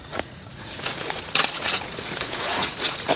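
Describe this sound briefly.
Steady high-pitched cricket-like insect drone, with scattered clicks and rustles of a fishing hook and a plastic bucket being handled.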